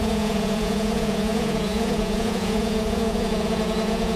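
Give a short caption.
Quadcopter drone's electric motors and propellers running in flight, a steady whine with several pitches that waver slightly.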